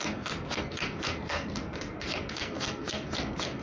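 A deck of tarot cards being shuffled by hand: a quick, even run of soft card slaps, about six a second.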